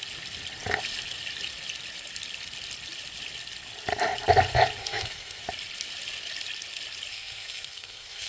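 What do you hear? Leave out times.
Water splashing and lapping close to a small tender's hull, a steady hiss.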